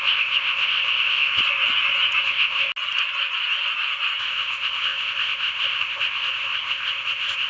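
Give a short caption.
Loud, unbroken chorus of many frogs calling at once, a dense din of overlapping croaks.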